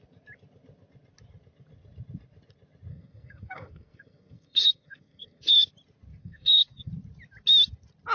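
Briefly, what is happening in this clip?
Grey francolin chick calling.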